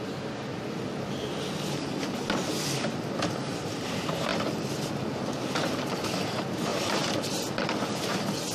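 Sewer inspection camera's push cable being worked through a sewer pipe: a steady rushing, scraping noise with three sharp knocks a few seconds apart.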